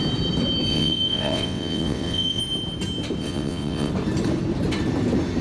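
Loaded covered hopper cars of a cement train rolling slowly over the track with a steady steel-wheel rumble. A high-pitched squeal sounds over roughly the first three seconds, and a few wheel clicks come near the middle and end.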